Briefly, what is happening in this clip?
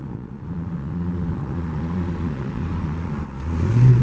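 Road traffic at a busy city intersection: car and truck engines running, idling and pulling away.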